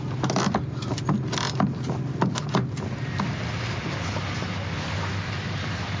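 Sailboat deck winch ratcheting in quick, uneven clicks as the main halyard is cranked tight to re-tension the rig. The clicks stop about two and a half seconds in, leaving a steady rush of wind noise over a low hum.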